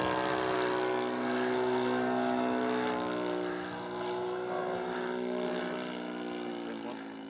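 Model P-47 Thunderbolt's internal-combustion engine running in flight, a steady buzzing drone that dips slightly in pitch a second or two in and grows fainter in the second half as the plane draws away.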